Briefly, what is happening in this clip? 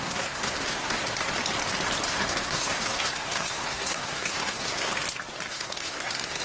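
Steady rain falling, a dense hiss full of fine drop ticks.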